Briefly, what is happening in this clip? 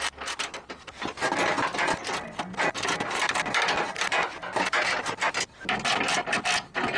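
Hand ratchet wrench tightening skid plate bolts: rapid pawl clicking in strokes, with a few short pauses.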